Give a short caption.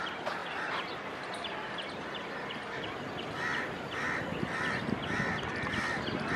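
Birds calling.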